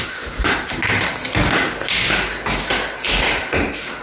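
Footsteps on a hard floor: a string of short taps about every half second as someone walks through rooms.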